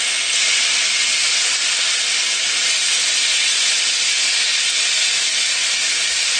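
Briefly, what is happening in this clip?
Bulgogi beef being mixed with a fork in a stainless steel bowl.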